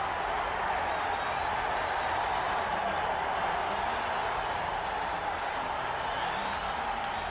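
Basketball arena crowd making a loud, steady din, with no single voice standing out.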